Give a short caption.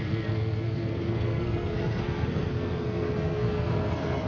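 A procession of motorcycles riding slowly past, engines running steadily, their pitch rising and falling as the bikes pass.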